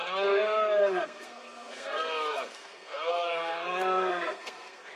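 Red deer stag roaring in the rut: three deep bellows, a long one, a short one and another long one, each rising and falling in pitch.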